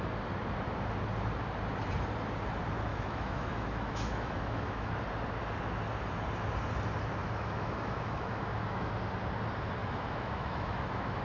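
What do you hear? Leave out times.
Steady rushing engine and traffic noise with low hums underneath.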